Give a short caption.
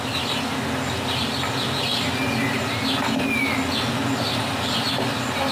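Birds chirping in trees, many short high calls scattered throughout, with a steady low hum underneath.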